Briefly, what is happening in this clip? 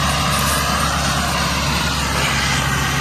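John Deere 5100M tractor's four-cylinder diesel engine running steadily while pulling and powering a John Deere 450M round baler through a hay windrow.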